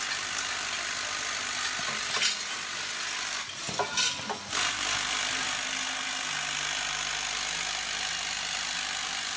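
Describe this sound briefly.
Vibratory bowl feeder of an automatic screw counting and packing machine running, a mass of screws and bolts rattling against its steel bowl and chutes in a dense, steady metallic rattle.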